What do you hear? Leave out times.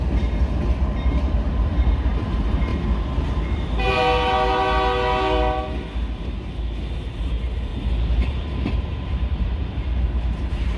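Freight train's lead diesel locomotive sounding its multi-chime air horn at a grade crossing.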